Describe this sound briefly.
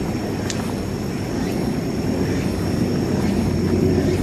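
Outdoor ambience.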